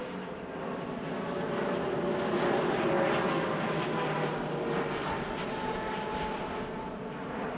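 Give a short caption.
Boeing 777-9's twin GE9X turbofan engines on a flypast overhead.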